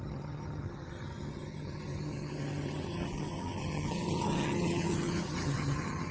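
A motor vehicle's engine passing by, growing louder to a peak about four and a half seconds in and then fading.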